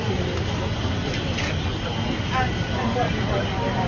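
Outdoor market ambience: scattered voices of people talking at a distance over a steady low rumble.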